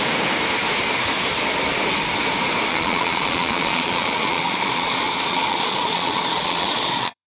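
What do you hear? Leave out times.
Panavia Tornado jets' RB199 turbofan engines running steadily on the ramp at low power: a constant jet rush with a steady high whine.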